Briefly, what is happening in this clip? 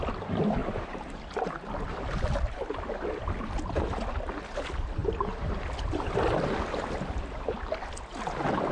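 Kayak paddle strokes dipping and splashing in shallow river water, with water rippling around the boat and a low rumble of wind on the microphone.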